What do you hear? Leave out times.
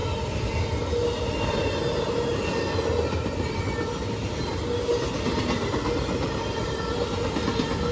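Double-stack intermodal freight cars rolling past on the rails: a steady, loud rumble of steel wheels, with a continuous wheel squeal over it.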